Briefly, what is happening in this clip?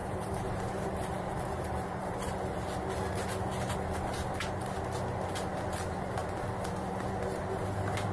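Scissors snipping through bubble wrap and a plastic mailer bag, giving scattered small clicks and crinkles, over a steady low hum.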